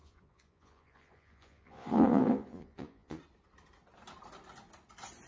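Birdseed tipped from a plastic bowl into a plastic cage feeder cup: one loud rushing pour about one and a half seconds in, then a few sharp plastic clicks as the feeder is handled and fitted onto the wire cage.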